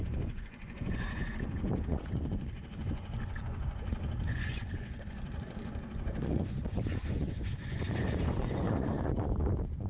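Small outboard motor on a solo skiff running steadily while towing a hooked jack, under wind buffeting the chest-mounted microphone and water washing along the hull. A short rising-and-falling tone near the end.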